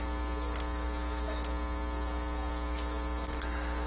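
Steady electrical mains hum: a low buzz with many evenly spaced overtones, unchanging throughout.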